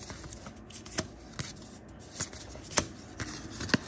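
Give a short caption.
Yu-Gi-Oh trading cards being flipped through by hand, sliding and rubbing against each other, with a handful of sharp clicks as cards are tapped or snapped into the stack.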